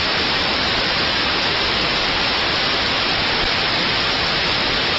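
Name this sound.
static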